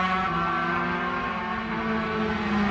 british superbikes 2002 ... 125 free practice ... mallory park ... one point stereo mic to mini disk ... date correct ... time not ...